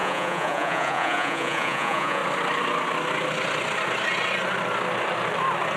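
A pack of short-track racing truck engines running at speed together, a steady loud drone of several overlapping engine notes wavering in pitch.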